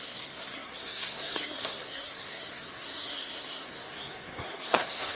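Small birds chirping: a faint, continuous chatter of many short, quick high calls, with a couple of soft taps.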